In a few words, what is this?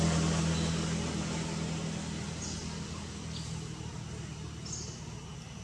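background noise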